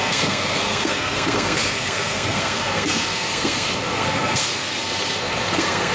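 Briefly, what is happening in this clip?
Automatic sleeve shrink-wrapping machine running: a steady hiss and whir with a low hum underneath, broken by irregular clicks and knocks from its conveyor and sealing mechanism.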